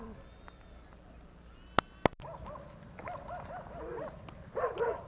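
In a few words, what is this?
dog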